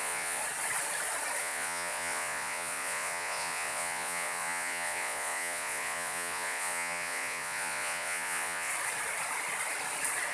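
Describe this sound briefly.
Heavy rain pouring steadily onto roofs and a flooded lane, an even, unbroken hiss of falling and splashing water.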